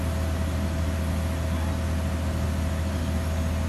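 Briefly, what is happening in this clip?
Heavy airport ground equipment running steadily, most likely the cargo container loader's engine as it moves a container into the aircraft hold: an even low drone with a hiss and a constant high whine over it.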